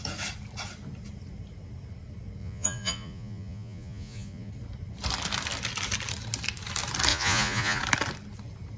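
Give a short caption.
Kitchen handling sounds.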